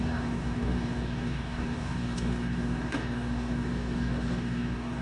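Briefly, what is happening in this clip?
Large charter boat's engines idling at the dock: a steady low drone with a constant hum, unchanging throughout.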